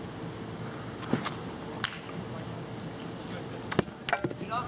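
Sharp plastic knocks from a wiffle ball bat and ball, a few spread through, the loudest about four seconds in, over a steady hum.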